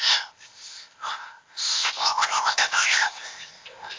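Hoarse, whispered voices and heavy breathing in short breathy bursts; the longest and loudest comes about two seconds in and lasts over a second.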